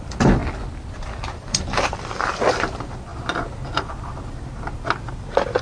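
Shimano Hollowtech bottom bracket cup being tightened into the aluminum frame's threaded shell with a Park Tool BBT9 wrench, snugged short of full torque: a sharp knock about half a second in, then scattered metallic clicks and scrapes of the tool on the cup.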